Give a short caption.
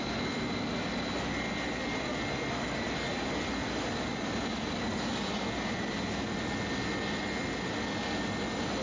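Electric motor-driven blower fans of a rice husk-fired steam boiler running, a loud steady rush of air and machinery with a low hum and a thin high whine.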